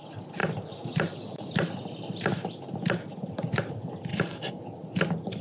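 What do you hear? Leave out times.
Kitchen knife chopping cucumber on a wooden cutting board.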